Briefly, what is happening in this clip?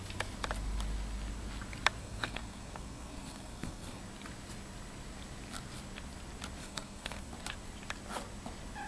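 Ragdoll cat and kittens moving about in a box, making scattered light scratches and clicks.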